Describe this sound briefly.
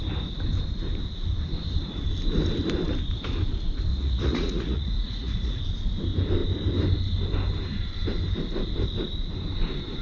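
Steady insect chorus, a continuous high-pitched drone.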